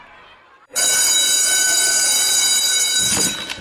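Electric school bell ringing loudly: it starts suddenly about a second in, rings steadily for about two and a half seconds, then cuts off and rings down.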